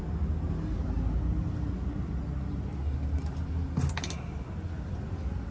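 Steel wire-stripping pliers working on a thin electrical wire's insulation, with one sharp click of the jaws about three and a half seconds in and a few fainter ticks, over a steady low rumble.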